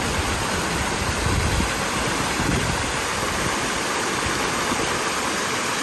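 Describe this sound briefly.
Steady rushing of flowing river water, the Kiyotaki River.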